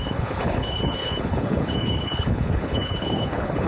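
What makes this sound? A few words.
back-up alarm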